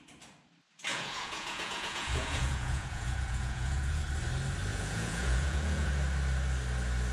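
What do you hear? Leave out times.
Two sharp knocks.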